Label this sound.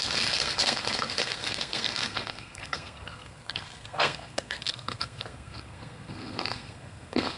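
crumpling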